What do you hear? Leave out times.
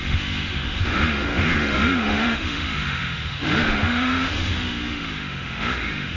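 2015 Yamaha YZ250F's single-cylinder four-stroke engine being ridden hard, its revs rising and falling again and again as the throttle is opened and shut.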